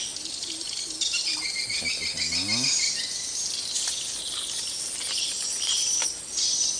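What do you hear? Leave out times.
Outdoor ambience of insects and birds.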